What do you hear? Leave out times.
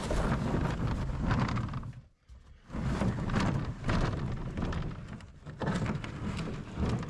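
Canoe hull scraping and knocking as it is slid off the bank into the water and climbed into.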